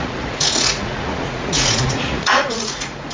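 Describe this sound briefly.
Hand tools and metal parts of a Yamaha 40 hp Enduro outboard clinking and knocking irregularly as it is reassembled by hand.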